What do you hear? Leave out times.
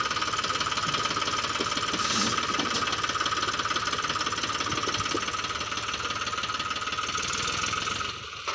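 Eicher 333 tractor's three-cylinder diesel engine running under load, pulling a trailer heaped with stone chips, with a rapid even firing beat.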